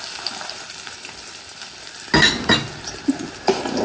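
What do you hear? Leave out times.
An omelet sizzling in an aluminium wok.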